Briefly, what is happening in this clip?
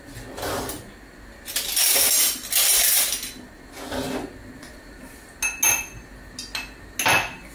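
Glass jug and spoon knocking and clinking on a kitchen counter.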